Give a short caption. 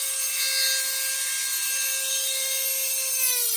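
Dremel rotary tool with a carving burr running free with a steady whine.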